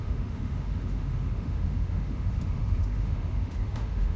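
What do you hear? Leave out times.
A car driving, a steady low road and engine rumble.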